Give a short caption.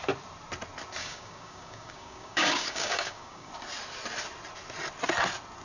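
Hot Wheels cars in plastic-and-cardboard blister packs being handled and set down: a few short rustles and clacks.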